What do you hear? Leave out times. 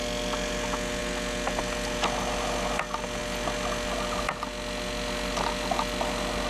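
Steady electrical mains hum, broken by scattered sharp clicks and small knocks as the hinged cabin doors of a large radio-controlled model Beaver airplane are handled, opened and shut.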